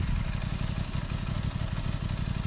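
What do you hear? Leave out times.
Sport motorcycle engine idling steadily.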